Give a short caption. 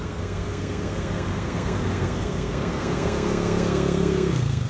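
A motor vehicle driving past on the road.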